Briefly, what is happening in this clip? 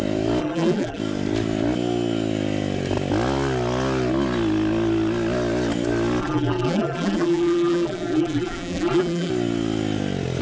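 Dirt bike engine revving up and down while being ridden.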